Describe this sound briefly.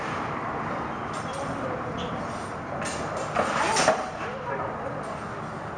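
Practice longswords clacking together in sparring.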